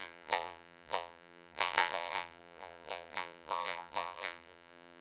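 A metal spoon stirring a dibek coffee mixture in a stainless steel cezve, clinking and scraping against the pot's sides in irregular strokes.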